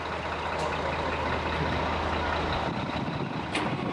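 Truck engine running with a low steady hum that stops almost three seconds in, over general background noise.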